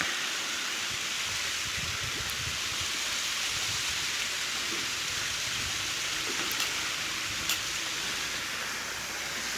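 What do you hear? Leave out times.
Water splashing and churning at the pond surface as a hooked patinga thrashes near the bank, heard as a steady hiss like running water.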